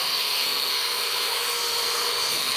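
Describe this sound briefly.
Angle grinder grinding a steel exhaust-pipe flange.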